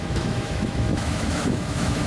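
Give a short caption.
Wind buffeting the microphone over the steady hum of a naval ship's engines, with water gushing from a discharge outlet in the hull.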